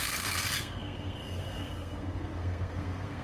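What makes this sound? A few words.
electric motor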